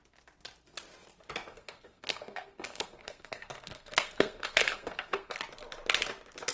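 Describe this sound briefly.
Plastic packaging of a boxed action figure being handled and pulled apart: a dense, irregular run of crinkling and clicking that eases off for moments now and then.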